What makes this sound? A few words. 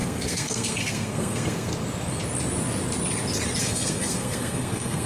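hummingbird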